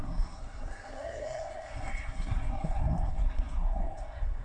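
The 50 mm electric ducted fan of a 3D-printed Avro Vulcan RC model jet, on 4S power, whining in flight. The whine rises in pitch for about three seconds, then falls away near the end, over a low rumble.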